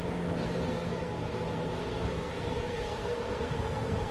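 Kubota M6040 SU tractor's diesel engine running steadily under load as it works a flooded rice paddy, heard from a distance with an uneven low rumble underneath.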